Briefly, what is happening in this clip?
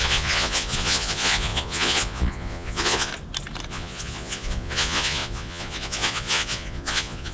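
Paper packet of makhorka tobacco crinkling as it is handled and opened, in many irregular rustles.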